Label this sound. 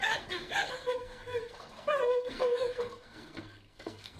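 laughter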